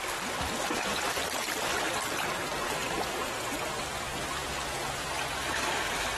Shimen Dist., New Taipei City - The sound of the waves